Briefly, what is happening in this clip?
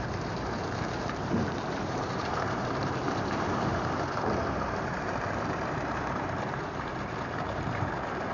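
Heavy rain falling steadily, with a stream of runoff water pouring from above and splashing onto a muddy puddle.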